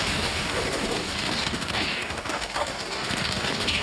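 Heavy gunfire from machine guns and rifles, shots overlapping in a continuous rattle, with a few short falling whines.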